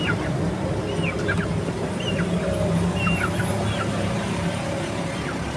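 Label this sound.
bird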